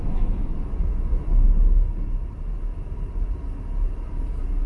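Low, steady rumble of a car's engine and tyres, heard from inside the cabin while driving slowly in traffic.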